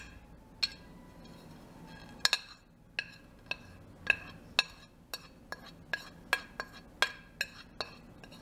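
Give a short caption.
A metal spoon clinking and scraping against a plate as chopped lemongrass and spice powders are knocked off into a stone mortar.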